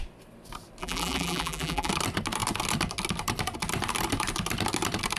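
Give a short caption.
Typing on a GT68 65% mechanical keyboard with Outemu Red linear switches. A few single keystrokes come first.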